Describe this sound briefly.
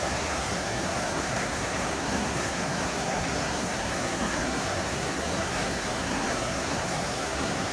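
A fast creek rushing and splashing down rock ledges in a small white-water cascade, a steady, full rushing noise.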